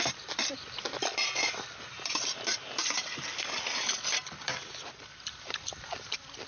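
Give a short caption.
Metal spoon and fork clinking and scraping on a steel plate, with noodles being slurped and chewed in many short, irregular clicks and smacks.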